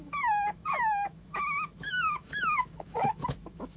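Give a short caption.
Toy poodle puppies whining and whimpering in short, high calls that bend in pitch, in two dense runs.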